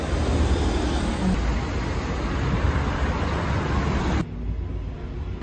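Road traffic noise on a rainy city street: a steady hiss with a low rumble from passing cars. About four and a half seconds in it drops to a quieter, duller traffic sound.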